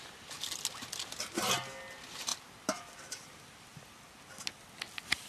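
Metal cookware clattering: a steel lid and ladle knocked against a wok on a wood fire, with a ringing clang about one and a half seconds in and a shorter ring a second later. A few sharp clicks follow near the end.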